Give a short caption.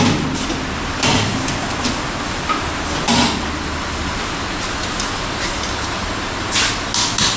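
Metal hand tools clinking and knocking on a Yamaha MT-15's upside-down front fork leg while its torn oil seal is replaced, in scattered sharp knocks.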